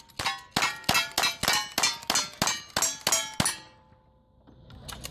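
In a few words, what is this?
gunfire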